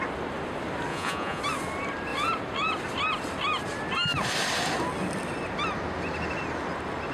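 Gulls calling: a run of short, repeated arched calls at about two or three a second, then one louder call with a brief low thump about four seconds in.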